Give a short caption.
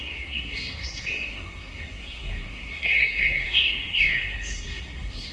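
Small birds chirping and twittering in quick rising-and-falling notes, coming in bursts, over a faint low rumble.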